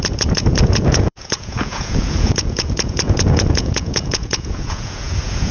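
Paintball marker firing rapidly, about eight sharp pops a second, in two long bursts with a pause between them. Near the end the shots stop and footsteps rustle through dry leaves.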